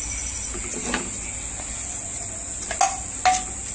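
A stainless steel bowl of macaroni being emptied into a pan of white sauce, knocked with a wooden spatula to shake out the last pieces: three sharp, ringing clinks near the end, over a steady faint high hiss.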